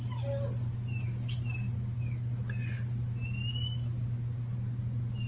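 A steady low machine hum, with a few faint short high chirps. Near the end a domestic cat begins a meow that falls in pitch.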